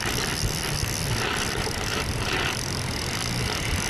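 Fly reel's click-and-pawl drag ratcheting in uneven runs as a hooked Dolly Varden is reeled in on a spey rod, over steady river and wind noise.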